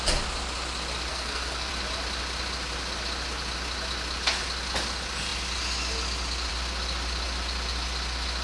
Morgens in einer kleinen Seitenstraße der Fußgängerzone. Ein Müllwagen mit laufendem Motor wird beladen und fährt weiter.
early in the morning, a garbage truck in the narrow road, loading and driving away
Projekt - Stadtklang//: Hörorte - topographic field recordings and social ambiencesrecordings and social ambiences
Essen, Germany, May 2011